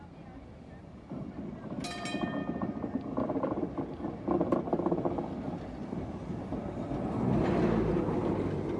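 A 1936 Düwag tramcar passing close on its rails, its wheels clattering over the track with steady motor and gear tones. There is a brief high ringing about one and a half seconds in, and the sound swells to its loudest near the end as the car goes by.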